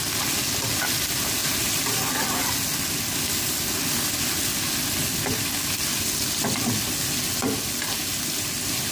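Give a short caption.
Chopped onion and broccoli sizzling in hot oil in a nonstick frying pan, stirred with a metal spoon.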